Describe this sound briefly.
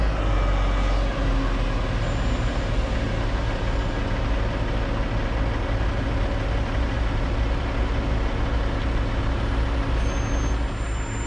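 Heavy diesel engines of a Kenworth dump truck and a CAT asphalt paver running steadily while the truck's raised box feeds the paver.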